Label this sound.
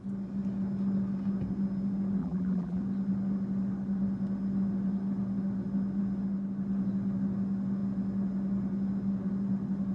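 machine hum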